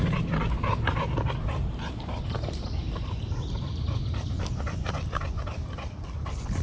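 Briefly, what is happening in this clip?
A dog panting as it trots close by, with irregular crunching footsteps on a leafy dirt forest trail over a steady low rumble.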